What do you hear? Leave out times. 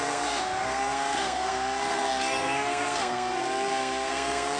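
Engine-driven brush cutter with a shredder blade running at high revs and cutting dense weeds and thick grass stalks.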